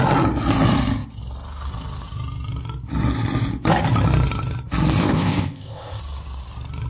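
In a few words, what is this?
tiger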